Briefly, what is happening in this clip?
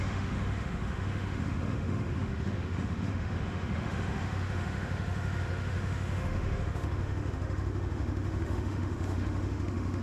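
Can-Am Renegade 1000R ATV's V-twin engine running under way on a dirt trail.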